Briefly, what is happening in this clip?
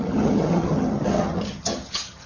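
Blue painter's tape being peeled off a car hood and crumpled into a ball by hand: irregular rustling and crackling with sharp clicks, in a few louder stretches.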